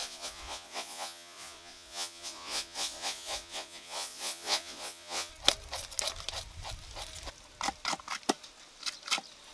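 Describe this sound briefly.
Fish being scaled on wooden chopping blocks with a knife and a hand scraper: many quick, irregular scraping strokes.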